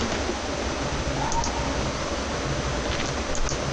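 A few faint, sharp clicks over quiet, steady background noise: one about one and a half seconds in and a quick pair near three and a half seconds.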